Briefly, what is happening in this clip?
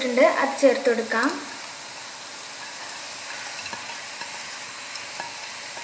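Chopped onion masala sizzling as it fries in a non-stick pan, stirred and scraped around with a nylon spatula.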